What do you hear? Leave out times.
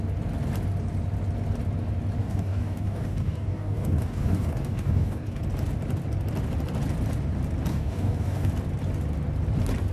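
Steady low rumble of a moving road vehicle heard from inside its cabin, engine and tyre noise running at an even cruising pace.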